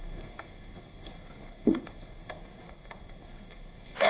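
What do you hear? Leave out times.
Hands and tools working loose a motorcycle turn-signal indicator.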